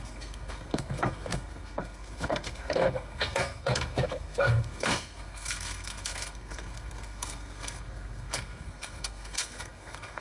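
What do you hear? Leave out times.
Hard plastic clicks and knocks from a 3D-printer filament spool and its holder being handled as the filament is threaded.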